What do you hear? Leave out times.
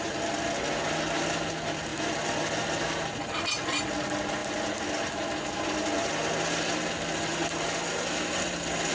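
Champion 400 hand-cranked forge blower whirring as it is cranked, forcing air into a freshly lit coal forge fire to get the tinder burning.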